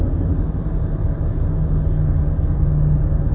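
Car idling, a low steady rumble with a faint hum, heard from inside the cabin.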